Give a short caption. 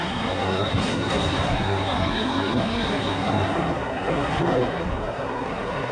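Vacuum cleaner running.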